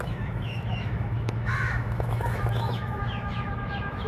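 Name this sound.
bird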